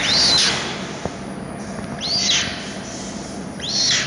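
Young purple swamphen chicks, about 25 days old, calling: three high peeps that rise and fall, roughly two seconds apart.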